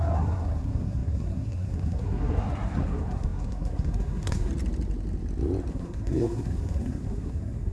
Mile Square, Indianapolis, IN, USA - Binaural Bicycling
Binaural recording of riding a bicycle on Meridian St. in Indianapolis. Heading south down around the circle and continuing down to the Wholesale District. Best listened to with headphones to get the maximum binaural effect.
Sony PCM-M10
Audiotalaia Omnidirectional Microphones (binaural)
Sound Forge - fades